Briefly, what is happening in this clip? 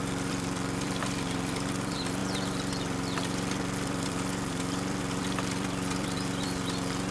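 Miniature toy water pump switched on.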